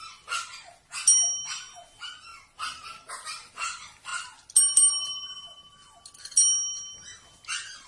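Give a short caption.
Metal desk call bells struck by cats' paws.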